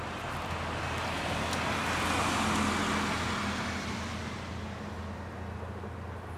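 A vehicle passes close by, its noise swelling to a peak about two and a half seconds in and then fading, over a steady low engine hum.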